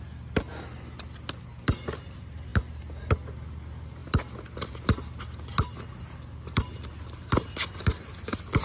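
Basketball dribbled on a concrete court: a steady run of sharp bounces, roughly every two-thirds of a second, with a steady low hum underneath.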